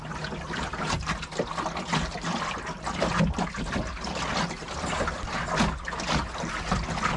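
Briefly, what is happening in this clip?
Water slapping and gurgling against the hull of a small Puddle Duck Racer sailboat under way, heard from inside the hull as a dense run of irregular splashes.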